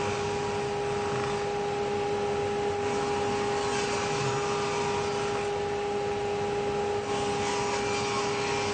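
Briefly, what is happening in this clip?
Bosch table saw running with a steady whine.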